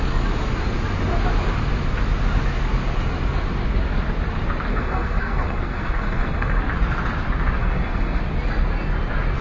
Nanjing E. Rd., Zhongshan Dist. - on the Road
Walking on the road, Various shops voices, （Nanjing E. Rd., Zhongshan Dist.）from Songjiang Rd.to Jianguo N. Rd., Traffic Sound, Binaural recordings, Zoom H4n + Soundman OKM II